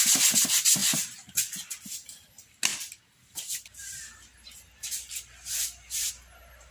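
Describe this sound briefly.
Waterproof sandpaper rubbed by hand in quick back-and-forth strokes over the plastic seat of an old monoblock chair, dulling its eroded surface.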